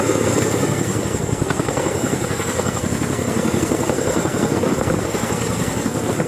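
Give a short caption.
CH-47SD Chinook tandem-rotor helicopter with its twin turboshaft engines at power, lifting off and hovering low: a rapid, even beat of the two rotors under a steady high turbine whine.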